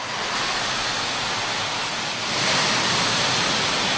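Torrential rain pouring down, a steady hiss that gets a little louder about two and a half seconds in.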